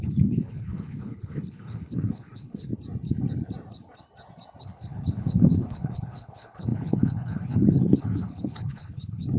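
An animal's call: short high chirps repeated evenly, about four or five a second, starting about a second in. Irregular low rumbling noise comes and goes underneath.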